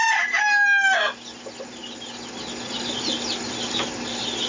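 A rooster crowing: one loud crow with a brief break about half a second in, ending just over a second in. Fainter high chirping from other fowl follows.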